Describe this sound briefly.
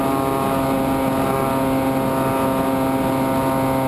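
Electric motor and pusher propeller of a Zephyr II flying wing, heard from its onboard camera, running with a steady whine.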